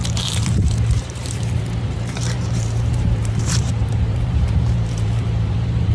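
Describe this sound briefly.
Thumb rubbing across a dried sunflower head, loosening the seeds with scattered scratchy crackles, over a steady low drone.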